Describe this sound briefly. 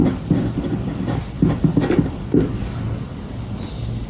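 Nib of a quill-style dip pen scratching on paper in short, faint strokes as words are handwritten.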